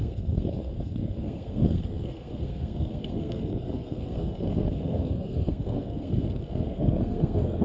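Wind rushing over a GoPro's microphone on a fixed-gear bicycle at racing speed: a loud, steady, low rumble.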